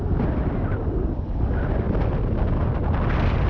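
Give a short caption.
Airflow buffeting the microphone of a camera mounted on a hang glider's wing in flight.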